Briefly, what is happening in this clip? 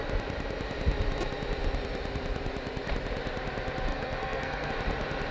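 Wind buffeting the microphone of a Honda Gold Wing motorcycle at riding speed, a rapid uneven rumble over the bike's engine and tyre noise.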